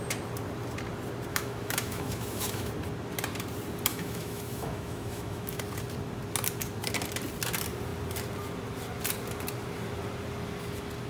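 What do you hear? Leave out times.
Light, irregular clicks and taps of a small knife peeling and slicing fruit by hand, with pieces set against a steel tray, over a steady machinery hum.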